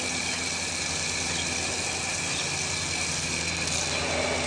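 A steady low engine-like hum throughout, with a garden-hose nozzle spraying water near the end.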